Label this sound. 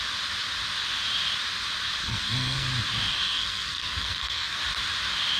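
cat breathing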